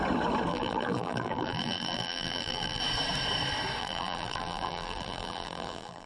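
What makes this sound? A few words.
bubbles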